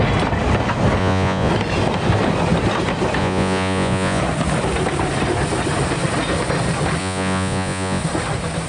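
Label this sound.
train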